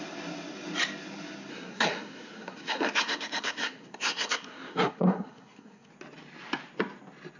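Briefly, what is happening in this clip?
A hand sanding block rubbed in quick back-and-forth strokes along the edge of a cut G10 fiberglass sheet, trimming it to size.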